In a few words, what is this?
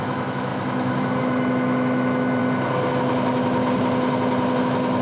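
vehicle engine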